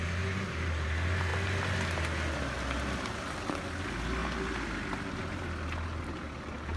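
An off-road 4x4's engine running at low revs as it crawls through undergrowth, its pitch rising and falling a few times. Vegetation rustles against the body, with occasional sharp snaps of stems and twigs.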